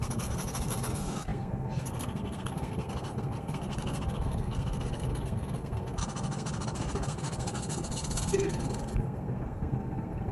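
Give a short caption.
Marker tip rubbing on sketchbook paper while colouring.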